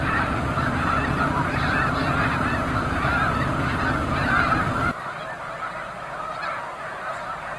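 Continuous honking of a large flock of snow geese, many overlapping calls blending into one steady chorus. A low rumble under it cuts off suddenly about two-thirds of the way through, and the honking goes on more faintly.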